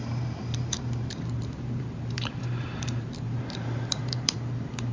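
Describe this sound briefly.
A half-diamond lock pick working the pins inside a five-pin US Corbin padlock, giving faint, irregular metallic clicks and a few short scrapes. A steady low hum runs underneath.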